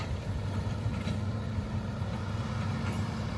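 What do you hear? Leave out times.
Hitachi ZAXIS 210LC long-reach excavator's diesel engine running steadily as it works.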